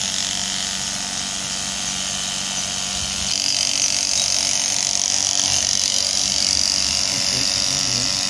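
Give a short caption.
Electric sheep-shearing handpiece running steadily, its cutter buzzing through a Shetland sheep's fleece.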